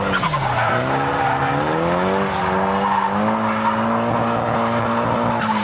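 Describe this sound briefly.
Drift car sliding with its rear tyres spinning and squealing. The engine is held high in the revs, its pitch dropping and climbing again and again, over a steady hiss of tyre noise.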